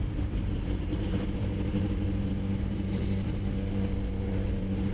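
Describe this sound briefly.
Suzuki GSX-R sport bike's inline-four engine running at a steady cruise under a rush of wind noise.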